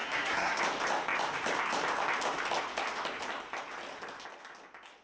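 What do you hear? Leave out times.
Audience applause.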